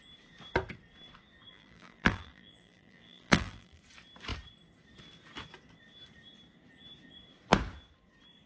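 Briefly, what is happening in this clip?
Axe chopping sticks of firewood into smaller kindling pieces on the ground.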